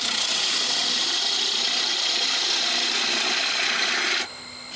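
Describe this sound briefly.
Wood lathe spinning a wooden bowl blank while a gouge cuts into it: a steady, rough scraping hiss of the cut.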